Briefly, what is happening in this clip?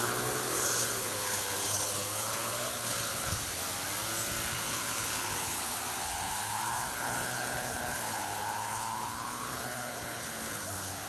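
Several engine-driven brush cutters running together while cutting grass, their engine pitch rising and falling as the throttles are worked.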